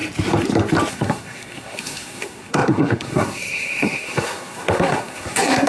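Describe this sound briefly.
Dishes being washed by hand in a stainless steel sink: irregular knocks and clinks as a tall jug is handled against the steel, with water splashing and running.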